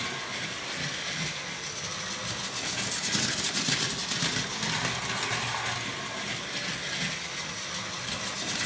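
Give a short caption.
A Plarail 201-series toy train's small battery motor whirring and its plastic wheels rattling along blue plastic track.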